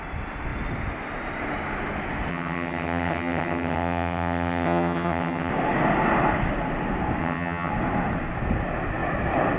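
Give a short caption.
Four-engined Airbus A380 airliner passing low overhead.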